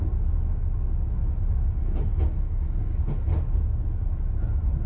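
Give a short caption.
Kishu Railway diesel railcar running slowly on jointed single track, its engine rumbling steadily with wheel clicks over the rail joints.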